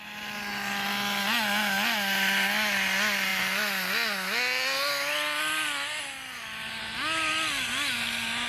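Small two-stroke glow-fuel engine of a nitro RC car running with a high buzz. It is blipped up and down several times, then held at higher revs as the car drives, with a few more blips. The sound cuts off suddenly near the end.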